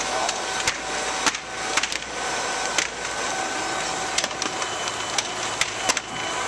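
A fully involved house fire crackling, with a dozen or more sharp, irregular pops over a steady noise. A fire engine's motor runs underneath.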